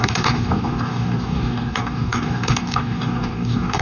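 Typing on a computer keyboard: a quick run of keystrokes, then single key presses about a third of a second apart, and another quick run near the end.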